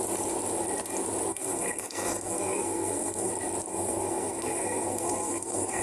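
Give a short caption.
Chopped garlic and onion sizzling steadily in hot oil in a frying pan, with faint scattered crackles, while they cook until golden.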